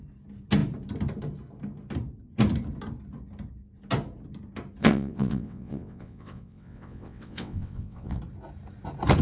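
Sheet-metal cover panel of a floodlight's gear compartment being handled and taken off: a series of sharp metallic knocks and clanks, about six of them spread over several seconds, with lighter scraping between.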